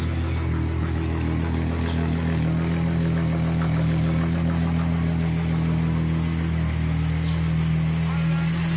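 Mk3 Volkswagen VR6 narrow-angle V6 idling steadily, heard from behind the car at the exhaust tailpipe. The engine has an intermittent misfire that the owner blames on a failing coil pack.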